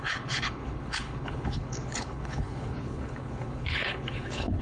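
Hobby knife blade cutting EPP foam: a few short, scratchy strokes in the first second or so, then lighter scraping. A dull thump near the end.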